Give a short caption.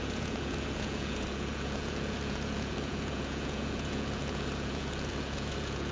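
L-13 Vivat motorglider's piston engine and propeller running steadily in flight, heard from inside the cockpit.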